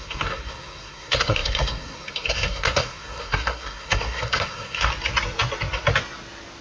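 Computer keyboard being typed on: an uneven run of faint key clicks that stops shortly before the end.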